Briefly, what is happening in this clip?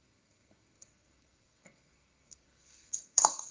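Metal spoon clinking against a stainless steel mixing bowl.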